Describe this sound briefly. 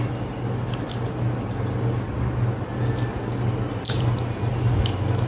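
Close-up eating sounds of a meal of rice and chicken dopiaza eaten by hand: small wet squishes, clicks and chewing as curry and rice are mixed with the fingers and a chicken leg is bitten.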